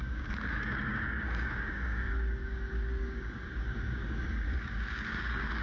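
Tunnel car wash high-pressure rinse arches spraying water onto a car's hood and an outside-mounted camera: a steady hiss of spray over a low rumble, with a few sharp ticks of droplets hitting the housing.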